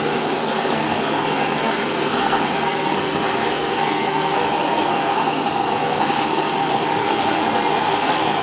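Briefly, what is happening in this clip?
Hydraulic silage press baler running: its electric motor and hydraulic pump hum steadily.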